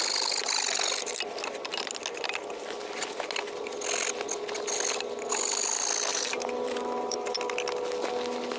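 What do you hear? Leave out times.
Dead branches being handled and laid into place.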